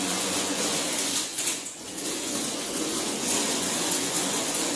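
Hard plastic wheels of a child's ride-on toy car rolling across a tiled floor, a steady rolling noise that dips briefly about one and a half seconds in.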